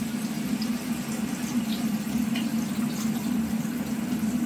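Tangra fish frying in hot oil in a kadai: a steady sizzle with scattered small crackles, over a steady low hum.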